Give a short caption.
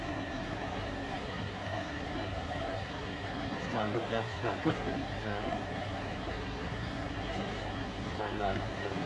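A vehicle engine idling in a steady low hum, with faint voices talking in the background.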